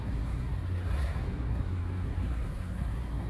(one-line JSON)
{"title": "Guangming St., Xindian Dist. - Builder's construction", "date": "2012-11-07 08:25:00", "latitude": "24.96", "longitude": "121.54", "altitude": "30", "timezone": "Asia/Taipei"}